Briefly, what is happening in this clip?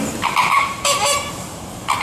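A flock of American flamingos honking in short goose-like bursts during a group display.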